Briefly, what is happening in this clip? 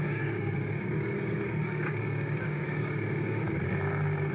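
An engine idling steadily, its low note holding level throughout.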